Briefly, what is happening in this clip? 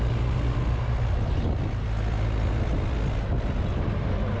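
A Mahindra 585 DI tractor's diesel engine and a JCB backhoe loader's diesel engine running hard together, the backhoe shoving the fully loaded trolley while the tractor pulls itself out of the mud.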